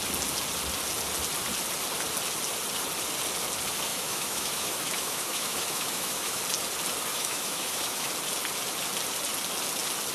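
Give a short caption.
Heavy rain falling steadily, a dense even hiss of drops.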